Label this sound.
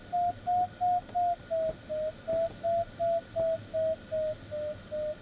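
variometer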